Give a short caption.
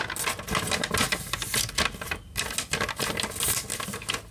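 Packaging being handled.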